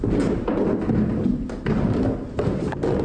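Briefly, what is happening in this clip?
Footsteps of several people climbing a wooden staircase.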